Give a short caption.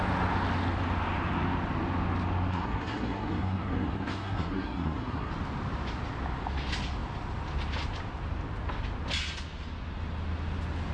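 City street traffic: a steady low rumble of passing cars.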